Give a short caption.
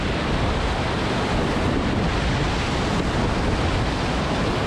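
Big Snake River whitewater at high flow, rushing and churning loudly and steadily around an oar raft as it runs a rapid.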